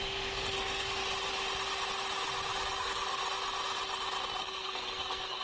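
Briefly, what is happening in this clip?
Cordless drill boring through a small threaded metal stud held in locking pliers, widening the cross-hole for its retaining pin. A couple of short starts come first.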